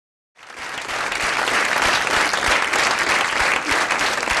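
Audience applauding, fading in about half a second in and holding steady.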